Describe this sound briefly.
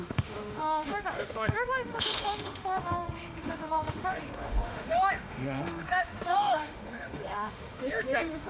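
Players calling out to each other across a soccer field: several distant shouting voices overlapping.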